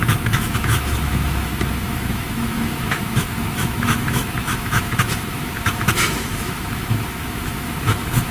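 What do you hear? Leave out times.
Pencil writing on notebook paper: faint, quick scratching strokes in irregular runs with short pauses between them.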